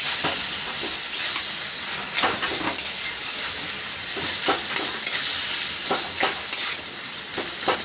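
Onion, garlic and chilli frying in hot oil in a kadai, sizzling steadily, while a spatula stirs and scrapes the pan in irregular strokes.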